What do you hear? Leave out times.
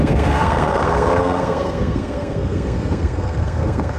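Citroën GS's air-cooled flat-four engine revving as the car accelerates away.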